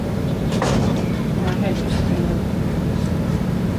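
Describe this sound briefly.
Steady low mechanical hum throughout.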